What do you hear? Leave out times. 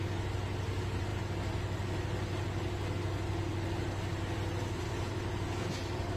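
Track-laying machine running steadily in a railway tunnel: a constant low engine drone with a few steady higher tones over it.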